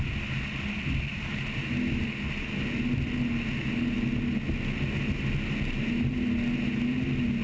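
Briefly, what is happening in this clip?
Motion Powerboats 43GT catamaran's engines running steadily under way, a loud droning note that wavers slightly in pitch, over a constant rush of wind and water past the hull.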